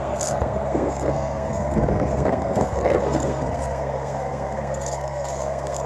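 A John Deere 6420 tractor's four-cylinder diesel engine running steadily under load while pulling a plow, a constant even hum, with scattered light clicks and rattles over it.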